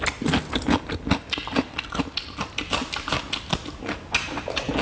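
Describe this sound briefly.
Close-miked eating: wet chewing and quick mouth smacks as a man eats rice and pork curry by hand, in a dense run of short clicks with a few louder bursts.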